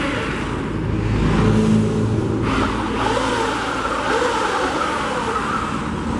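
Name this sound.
paint mixer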